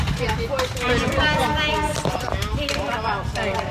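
Indistinct voices of several people talking in the background, none clearly in front.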